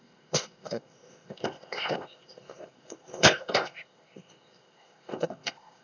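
Card stock and craft tools being handled on a cutting mat: a series of sharp taps, clacks and short paper rustles, the loudest about three and a half seconds in.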